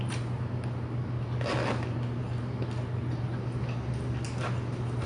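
Eating sounds: a metal fork and spoon scraping and tapping in a plastic food container, with chewing. There are four short scrapes over a steady low hum.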